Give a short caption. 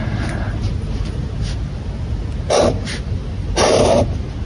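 Lamy Safari fountain pen's nib faintly scratching across sketchbook paper as lines are drawn.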